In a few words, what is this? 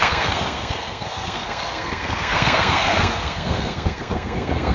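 waves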